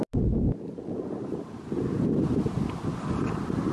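Wind buffeting the camera microphone: an uneven low noise that swells and eases, cut by a split-second dropout to silence just after the start and quieter after the first second.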